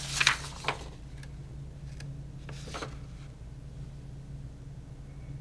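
A sheet of printed copy paper handled and lifted, giving a few brief rustles in the first second and one faint one about three seconds in. The rest is quiet room tone with a low steady hum.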